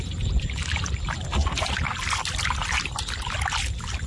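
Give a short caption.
Hands digging in wet mud at the waterline while hand-digging for mud clams: rapid sloshing and splattering of mud and water.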